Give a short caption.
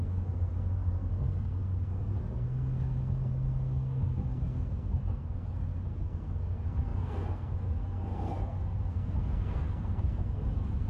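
Mercedes-Benz 190E driving at speed, heard from inside the cabin: a steady low drone of engine and road noise.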